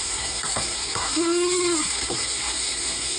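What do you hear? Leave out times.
Ground pork and red bell pepper sizzling in a frying pan as a spatula stirs it, with sharp scrapes and knocks of the spatula against the pan.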